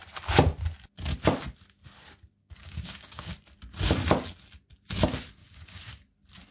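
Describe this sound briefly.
Chef's knife (Samura Damascus) cutting through a raw head of white cabbage against a cutting board: a series of crisp, crunching cuts at an uneven pace, with short pauses between.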